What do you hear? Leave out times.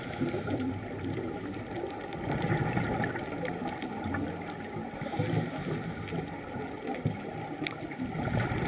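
Underwater recording of scuba divers breathing through their regulators.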